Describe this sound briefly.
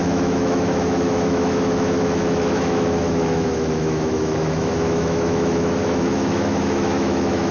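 Airboat engine and its air propeller running loud and steady while the boat is underway. The pitch sags slightly and recovers a few times.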